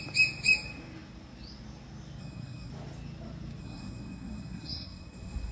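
A bird chirping: a quick run of about six short, high notes in the first second, then a few fainter calls. A low steady hum runs underneath.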